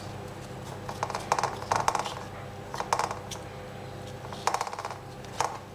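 Light clicks and taps in four short clusters as slices of apple are picked from a ceramic bowl and laid on pizza dough in a metal pan, over a steady low hum.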